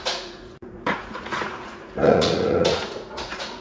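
A wire skimmer scooping cooked dog food of ground meat, rice and vegetables out of a plastic bucket and dropping it into plastic containers: a string of short scrapes and soft plops, the longest and loudest about two seconds in.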